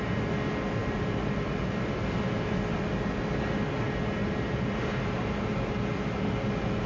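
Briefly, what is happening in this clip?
Steady hum and whir of leaf-spring taper-line machinery running, with a steady tone over the noise.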